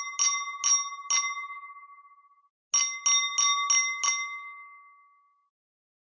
Sound effects > Objects / House appliances
knife-tapping-wine-glass
A metal knife tapping a wine glass. Recorded with Zoom H6 and SGH-6 Shotgun mic capsule.